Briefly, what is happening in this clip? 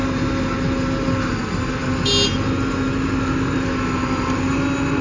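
JCB 3DX backhoe loader's four-cylinder diesel engine running steadily under hydraulic load as the backhoe digs and lifts soil.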